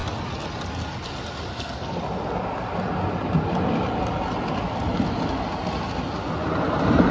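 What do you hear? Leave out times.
O gauge model diesel locomotive pulling tank cars on three-rail tinplate track.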